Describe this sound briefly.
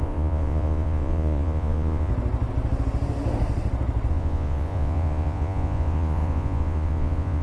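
Lexmoto LXR 125's single-cylinder 125cc engine heard on board while riding.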